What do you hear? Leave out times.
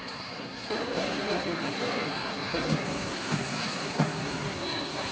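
Empty steel rack cart on casters rattling and clanking over a concrete floor as a small battery-powered tow tractor pulls it. A steady high whine sits under the rattle, and there are irregular clunks.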